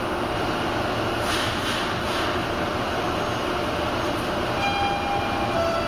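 Steady hum and hiss of a Bombardier T1 subway car standing at a platform with its doors open, with a sharp click near the end.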